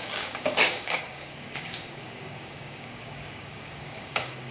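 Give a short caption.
Gift-wrapping paper rustling and crackling as a child handles and pulls at a wrapped box.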